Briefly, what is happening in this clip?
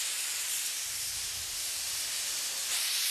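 Steam locomotive C56 160 (JNR Class C56) venting steam: a loud, continuous hiss that starts suddenly and carries on with slight swells.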